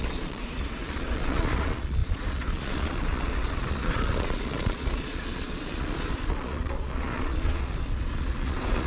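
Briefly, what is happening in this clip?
Mountain bike rolling fast down a dirt flow trail: tyre and trail rumble mixed with wind buffeting the microphone, a steady loud noise with no clear tones and a few short dips.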